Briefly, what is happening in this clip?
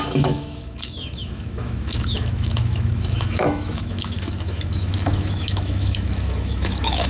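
Close chewing and lip-smacking as people eat fried fish and rice by hand, with many short clicks throughout. A chicken clucks in the background, and there is a steady low hum underneath.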